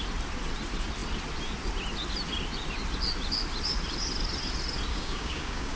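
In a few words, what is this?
white noise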